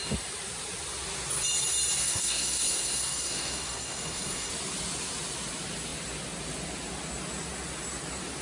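LPG-fired burner under a 1000-litre gas pressure cooking kettle running with a steady low rumble. A single knock comes just after the start, and a brief high hiss about one and a half seconds in.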